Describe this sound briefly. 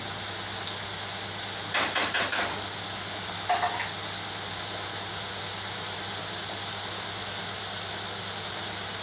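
Chips frying in a basket in a commercial electric deep fryer: a steady hiss of bubbling oil.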